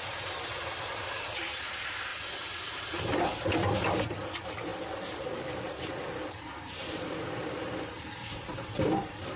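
Kitchen tap running hard into a stainless steel basin, splashing over gas stove burner heads and caps as they are rinsed. Metal parts clatter against the basin about three seconds in and once more near the end.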